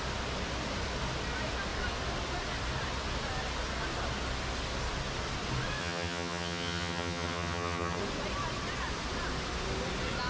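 Steady rushing of water from a tall indoor waterfall cascading down a multi-storey wall, with faint crowd voices behind it.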